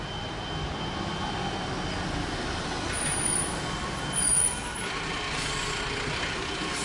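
Fire engine's diesel running steadily in the street, an even mechanical hum with a faint steady whine, and two short high squeaks about three and four seconds in.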